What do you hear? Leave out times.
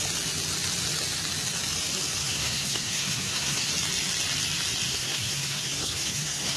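Beef steaks sizzling steadily on a hot teppanyaki griddle.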